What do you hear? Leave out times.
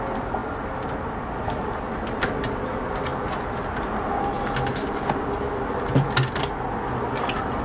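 Scattered light clicks and knocks of a TV power-supply circuit board being handled and set into the set's sheet-metal chassis, over a steady background hiss.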